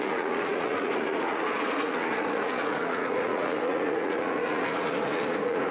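NASCAR Sprint Cup stock cars' V8 engines running laps on the track, a loud, steady engine drone.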